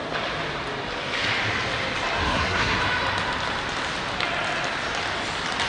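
Ice hockey play on the ice: skates scraping and carving, with occasional stick-on-puck clicks, over a steady arena hiss that swells about a second in.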